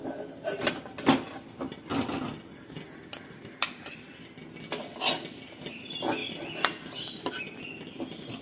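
Metal spatula scraping and clinking against a metal kadai and a steel plate in irregular knocks, as fried eggplant slices are lifted out of the pan. The sharpest clink comes about a second in.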